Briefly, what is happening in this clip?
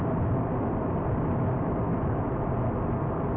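Inside the cabin of a Mazda RX-8 at motorway speed: its twin-rotor rotary engine runs steadily under tyre and road noise.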